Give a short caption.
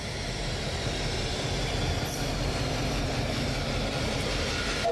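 CSX diesel freight locomotives passing close by, engines running and wheels rolling on the rails, growing louder as they come alongside.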